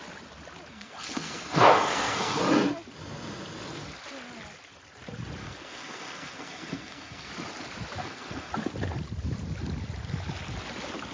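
A humpback whale exhaling through its blowhole at the surface: one loud, breathy blow about one and a half seconds in, lasting about a second and a half, followed by water lapping and sloshing.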